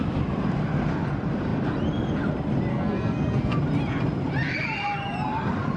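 Pax-built steel roller coaster train rumbling steadily along its track, with riders screaming briefly, loudest about four to five seconds in.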